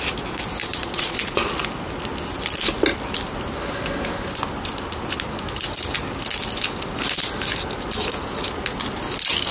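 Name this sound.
candy wrapper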